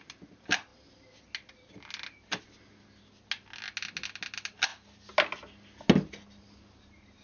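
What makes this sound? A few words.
bandsaw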